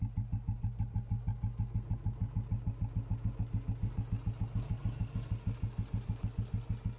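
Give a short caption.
A 1978 Royal Enfield Bullet 350's single-cylinder four-stroke engine idling, with an even, steady beat from the exhaust.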